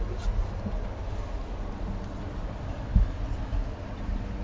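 Steady low rumble and hum, with a couple of brief soft knocks.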